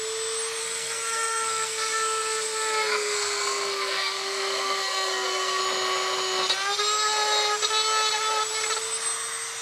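Dremel rotary tool spinning at high speed with a steady whine, grinding through a plastic kick panel. Its pitch dips slightly in the middle and comes back up about six seconds in.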